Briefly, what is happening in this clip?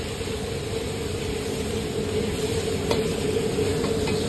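Stir-frying in a wok on a gas burner: food sizzling steadily while a metal ladle clanks and scrapes against the wok.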